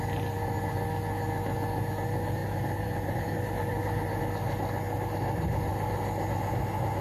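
Small electric motor of a toy mini washing machine running steadily, a constant low hum with a thin whine over it.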